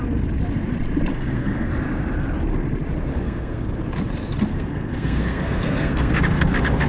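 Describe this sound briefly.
KTM Duke 250's single-cylinder engine dying as it runs out of fuel, with low wind and road rumble as the motorcycle keeps rolling.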